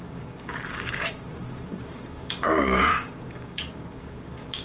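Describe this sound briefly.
Drinking from an aluminium drink can.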